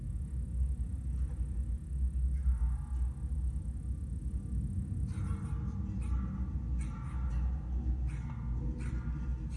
Lithuania, Biliakiemis, a wire
a wire holding abandoned metallic water tower